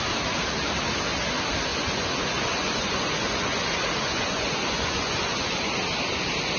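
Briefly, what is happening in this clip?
Steady rush of Burney Falls, a 150-foot waterfall, pouring into its plunge pool.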